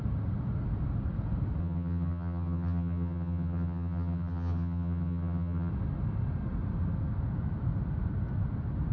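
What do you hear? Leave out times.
Steady low cabin roar of an Airbus A350-900 on approach, heard from a window seat: the Rolls-Royce Trent XWB engines and the airflow over the fuselage. A few faint clicks sound over it.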